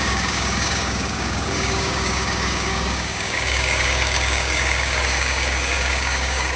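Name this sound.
engine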